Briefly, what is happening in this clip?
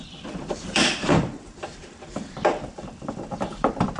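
Scattered clicks, taps and a few louder knocks as a bolt is started by hand into a plastic wheel-well fender liner, fingers working the fastener against the liner.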